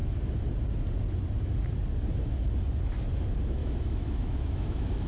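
Wind buffeting the microphone in a steady low rumble, over the even rush of surf breaking on a rocky shore.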